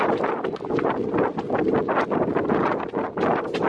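Wind rushing over the microphone of a handheld camera that is carried at a run, a loud, rough rumble broken by many irregular knocks and jolts.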